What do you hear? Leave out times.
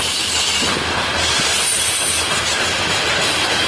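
Loaded coal train's cars rolling past at close range, steel wheels clacking over the rail joints under a steady rumble.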